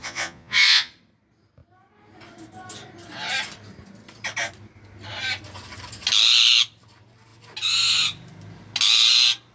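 Caged parakeet calling: a run of short chattering calls, then three loud, harsh screeches in the last four seconds.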